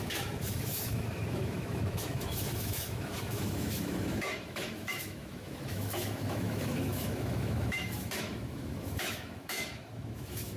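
Irregular metal clanks and hammer strikes on a stainless steel tandoor body, about one every second or less, over a steady low rumble.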